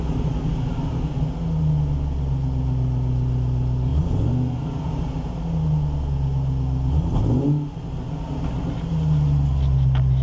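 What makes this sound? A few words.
car engine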